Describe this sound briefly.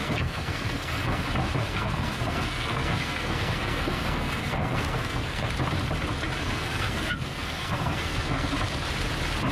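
Caterpillar 3208 V8 diesel of a White 4-225 four-wheel-drive tractor running steadily while pulling a disc harrow.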